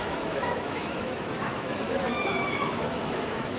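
Outdoor street ambience: a steady wash of noise with indistinct voices of passers-by and a few short high-pitched sounds.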